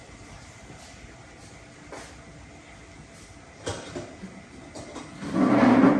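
A chair scraping across a tiled floor for about a second near the end, after a sharp knock about three and a half seconds in.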